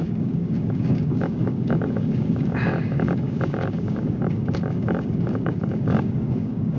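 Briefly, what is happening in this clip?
Steady low rumble of tyre and wind noise from a Tesla electric car driving along a road, with no engine sound.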